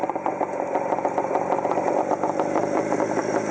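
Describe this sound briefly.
Vintage Scott motorcycle's liquid-cooled two-stroke twin engine running as it is ridden, with a fast, even beat that stays steady throughout.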